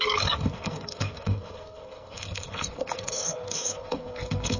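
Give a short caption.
Small tools, bits and plastic truck parts being handled: a string of irregular clicks and rattles.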